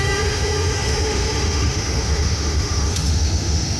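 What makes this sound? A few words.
hand threshing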